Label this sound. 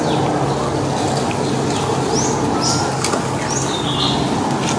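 bird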